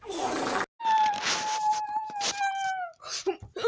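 A short rush of noise, then one long high-pitched cry held steady for about two seconds that drops in pitch at the end, followed by short choppy sounds near the end.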